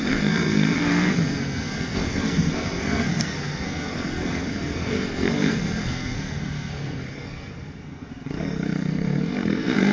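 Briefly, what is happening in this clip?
Yamaha YZ450F's single-cylinder four-stroke engine revving hard as the bike accelerates, its pitch climbing again and again through the gears.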